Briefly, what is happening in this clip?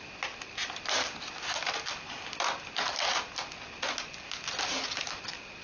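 Rigid clear plastic blister pack being pried open and handled: irregular crackling clicks and snaps.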